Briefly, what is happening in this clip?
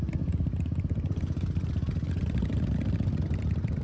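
Motorcycle engine running at low revs while riding slowly, a steady low rumble.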